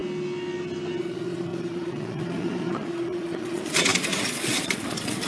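Level crossing barrier mechanism raising its booms: a steady motor hum that stops about three and a half seconds in as the barriers reach the upright, followed by a loud burst of rattling and clattering.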